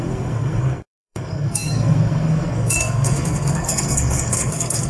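A spoon beating yogurt in a glass bowl, clinking rapidly against the side, starting about one and a half seconds in.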